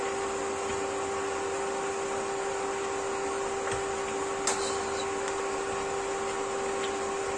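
Steady mechanical hum with a constant low tone, like a running fan, and a single light click about four and a half seconds in.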